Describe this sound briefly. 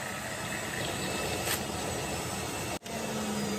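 Breville centrifugal juicer motor running as it shreds apples. The pitch dips under load.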